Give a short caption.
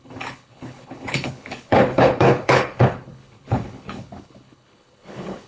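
Wooden drying-rack arms and small metal fittings being handled during assembly: scattered clicks and knocks.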